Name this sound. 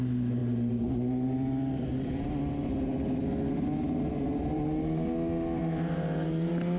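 motorcycle engine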